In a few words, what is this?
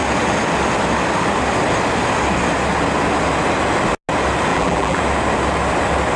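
diesel train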